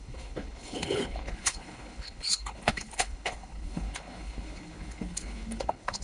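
Scattered light clicks and ticks of a small precision screwdriver turning screws into the plastic back panel of a keyboard, with bits of handling noise.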